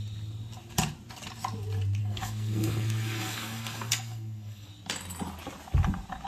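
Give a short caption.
Plastic clicks and knocks from a toy car-carrier truck as it is handled and its loaded upper deck tilted.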